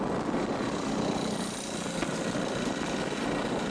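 Steady running noise of a moving road vehicle heard from on board: engine and road noise at an even level throughout.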